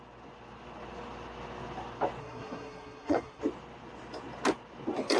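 A plastic merchandiser screen being slid down into its slot on a frozen-drink machine: a scraping rub, then several sharp plastic clicks and knocks as it seats, the last ones near the end.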